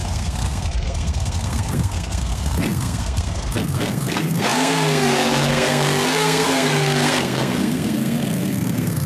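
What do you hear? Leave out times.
Monster truck engine running with a low rumble.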